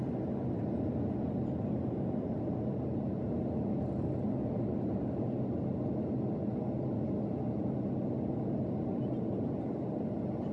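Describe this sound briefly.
Jet airliner's engines at takeoff power, heard from inside the passenger cabin as a steady, loud, low noise with rushing air, through the takeoff roll, liftoff and initial climb.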